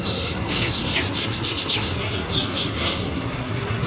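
A hand rubbing briskly over the bare skin of the forearm and wrist: a series of short dry swishes that quicken into a fast run of strokes about one and a half seconds in, then stop. Faint bird chirps in the second half.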